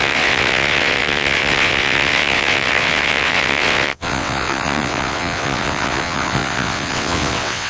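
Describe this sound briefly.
Hailstorm: a dense, steady hiss of hailstones pelting down in the storm.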